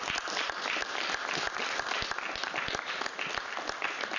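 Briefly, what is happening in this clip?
Audience applauding.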